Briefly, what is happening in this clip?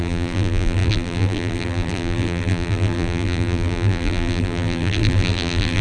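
Bicycle riding along a rough, gritty lane: a steady rumble from the tyres and frame with a grainy crackle and scattered small clicks.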